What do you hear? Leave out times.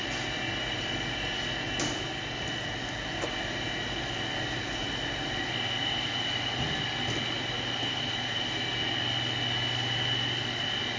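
Bakery machinery running steadily.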